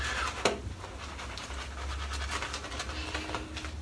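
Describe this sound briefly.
Shaving brush working thick lather over a shaved scalp: soft brushing strokes.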